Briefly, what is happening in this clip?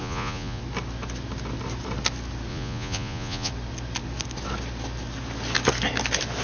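Rubber adhesive tape being peeled and torn away from the edge of a cracked laptop touchscreen digitizer: a faint, irregular run of scratchy crackles and ticks over a low steady hum.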